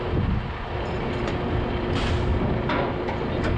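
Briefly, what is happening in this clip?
Heavy engine running steadily with a low drone.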